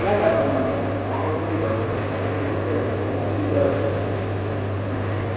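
Indistinct conversation among several men, with a steady low hum underneath.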